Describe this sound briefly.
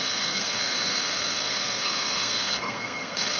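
Takamaz XV-3 CNC vertical lathe machining small brass wheels.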